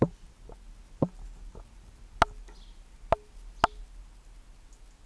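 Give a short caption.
Young starling pecking at fat balls in a wire-cage feeder: seven sharp, irregular knocks, some with a brief ringing tone after. Faint high bird chirps now and then.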